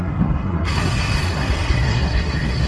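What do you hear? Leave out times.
Double-stack intermodal freight train rolling slowly across a steel girder bridge: a steady low rumble of wheels on rail joints and deck.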